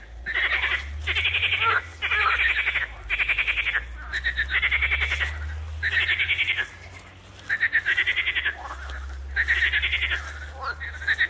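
A chorus of frogs calling from the water: about ten rattling calls, each a quick run of pulses under a second long, following one another with short gaps.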